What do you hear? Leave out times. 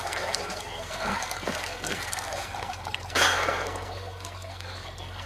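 Water trickling and dripping.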